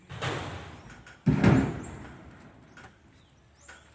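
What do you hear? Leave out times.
Heavy teak logs being handled and loaded onto a truck by hand.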